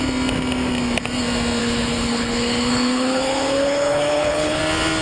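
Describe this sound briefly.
Honda CBR sport motorcycle engine under way.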